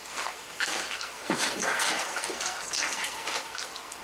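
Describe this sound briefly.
Clusters of light metallic clicks and clinks from hand-tool work on the bare 3.5 L five-cylinder engine on its stand, coming in several short bursts with pauses between.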